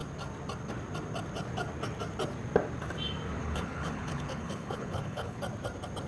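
Large tailoring shears cutting through two layers of folded cloth: a run of small, crisp snips and blade clicks at an uneven pace. A louder click comes about two and a half seconds in and another near the end.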